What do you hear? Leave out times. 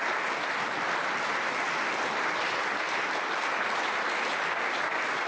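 Audience applauding steadily.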